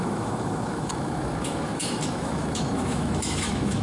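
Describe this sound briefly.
Small metal clicks and ticks as short bolts are handled and fitted by hand into the square steel tubing of a ladder tree stand.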